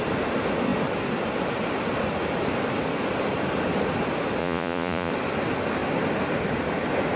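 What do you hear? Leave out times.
The 80-metre Ekom-Nkam waterfall pouring: a steady, even rush of falling water that does not change across the whole stretch.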